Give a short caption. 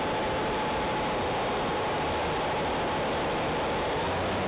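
Model aeroplane's motor running steadily, heard from the onboard camera mixed with loud wind rush.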